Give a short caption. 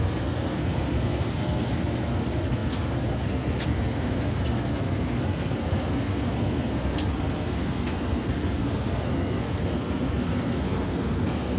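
Hot-mix asphalt plant machinery running: a steady, loud low rumble and hum of the drum mixer, conveyors and motors, with a few faint clicks.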